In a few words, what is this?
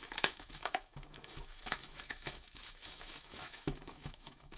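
shrink wrap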